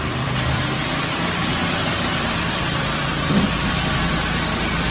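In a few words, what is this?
truck engine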